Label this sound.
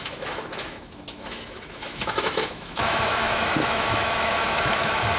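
power tool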